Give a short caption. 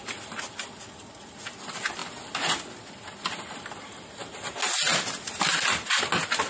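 Irregular scratching and rustling in a box as a pet skunk hunts crickets.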